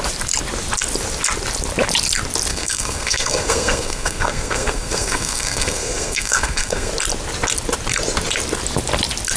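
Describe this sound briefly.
Close-miked chewing and wet mouth smacking of someone eating rice and chicken curry by hand, in a steady run of sharp clicks.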